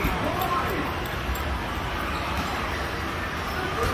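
Busy arcade din: a steady low hum of game machines under background voices, with basketballs being shot at an arcade basketball hoop.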